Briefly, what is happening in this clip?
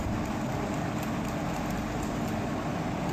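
Wire whisk beating a thick mayonnaise and cream mixture in a glass bowl, with scattered faint clinks of the wires against the glass, over a steady background hum.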